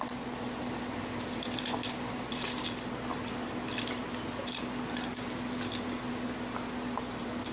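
Kitten playing on a hardwood floor: scattered light clicks and taps, a few close together now and then, over a steady low hum.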